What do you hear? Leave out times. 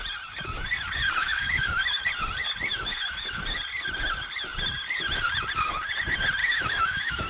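Spinning reel being cranked to bring in a hooked fish, its gears whining with a wavering pitch that rises and falls with the cranking. Irregular low buffeting on the microphone runs underneath.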